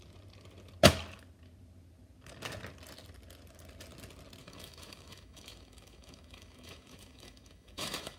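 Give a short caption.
A clear zip-top plastic bag being handled and squeezed close to the microphone: soft scattered crinkles and rustles.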